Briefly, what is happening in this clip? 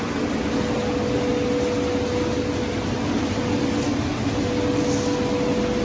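Laminated glass recycling machinery and its belt conveyor running with a steady mechanical noise and a couple of held hum tones.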